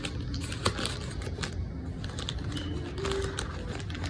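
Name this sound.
paper wrapper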